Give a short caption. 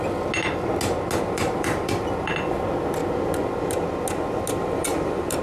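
Blacksmith's hand hammer striking red-hot steel, forging and looping the rat-tail tang of a Damascus knife.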